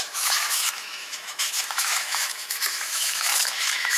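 Paper pages of a handmade junk journal being handled, giving an irregular rustle with scattered light ticks and clicks.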